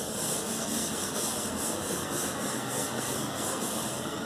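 Cloth duster rubbing marker off a whiteboard in repeated back-and-forth strokes, about two or three a second.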